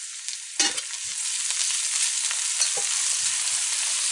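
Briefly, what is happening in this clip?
Onions and chopped scallions sizzling in hot oil in a metal karahi while a metal spoon stirs them, clinking and knocking against the pan.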